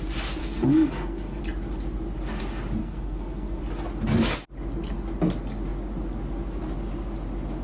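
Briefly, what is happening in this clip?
Close-up mouth sounds of eating roast chicken by hand: a few separate wet smacks and finger-sucking sounds, over a steady faint hum.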